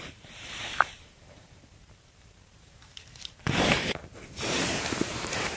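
Crunching and scraping on snow-covered ice, in two bursts: a short one a little before four seconds in and a longer one starting just before five seconds in. A single faint click comes about a second in.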